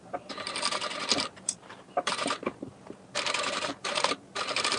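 Lockstitch sewing machine stitching a seam through leather and fabric lining in about five short runs, stopping and starting between them, each run a fast even clatter of needle strokes.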